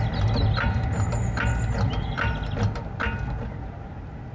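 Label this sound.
trolley jack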